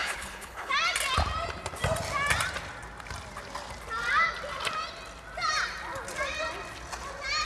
Bindermichl Tunnel, Linz, Austria - Kids kicking footballs around between concrete walls
Lots of evening activity in this park, where basketball, volleyball, mini-football, skateboard pitches have been setup between the concrete wall of this roundabout design.
8 September 2020, 19:11